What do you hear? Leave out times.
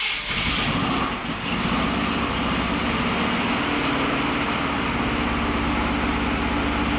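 Chevy 350 small-block V8 being started: a first burst of cranking fades.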